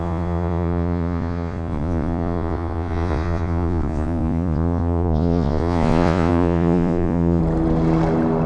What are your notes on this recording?
Recording of the sea near a jetty. A medical helicopter is passing.